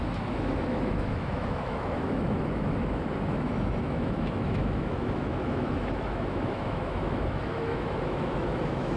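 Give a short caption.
Steady running of heavy construction machinery, chiefly the diesel engine of a truck-mounted drilling rig, with a few sharp metallic knocks.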